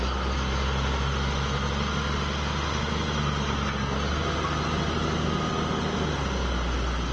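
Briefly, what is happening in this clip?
A GMC medium-duty cab-and-chassis truck's engine running.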